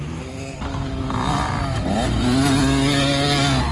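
Youth two-stroke motocross bikes accelerating up a dirt hill past the listener. The engine note rises about two seconds in and is loudest and highest just before the end, as a rider climbs on the throttle.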